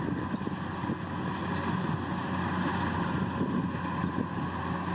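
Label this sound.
combine harvester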